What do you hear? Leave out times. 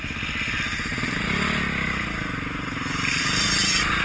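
Dirt bike engine running at low speed as the bike rolls along.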